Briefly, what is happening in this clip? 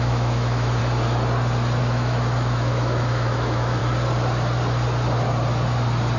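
High-pressure car wash wand spraying water onto a car, a steady hiss of spray over a constant low hum from the wash pump.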